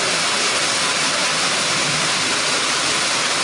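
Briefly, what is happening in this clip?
Steady rushing noise like running water.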